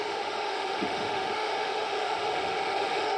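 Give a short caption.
Steady, even background noise, like a hiss, with no clear pitch or rhythm.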